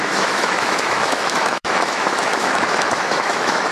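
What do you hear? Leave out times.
Congregation applauding.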